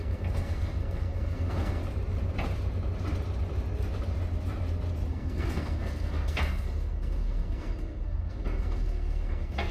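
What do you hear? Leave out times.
Inside a Volvo B7TL double-decker bus on the move: the six-cylinder diesel's low, steady rumble.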